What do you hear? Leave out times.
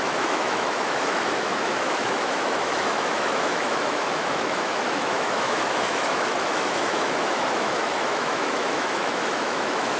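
Fast stream current rushing and swirling past a rock ledge: a steady, even rush of water.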